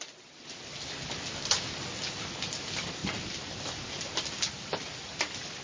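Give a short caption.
Heavy rain falling steadily on a lawn, driveway and pavement, with many close drops ticking sharply and irregularly over the rushing.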